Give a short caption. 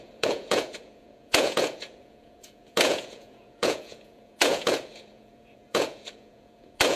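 Rifle gunfire: about fifteen single shots at irregular intervals, each a sharp crack that dies away quickly.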